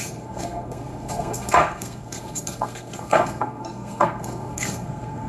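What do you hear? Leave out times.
A metal utensil stirring crumbly dough in a glass mixing bowl, scraping and knocking against the glass, with three sharper knocks.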